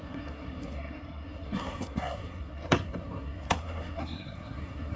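Footsteps climbing a travel trailer's folding metal entry steps, with two sharp knocks about two and a half and three and a half seconds in, over a steady low outdoor rumble.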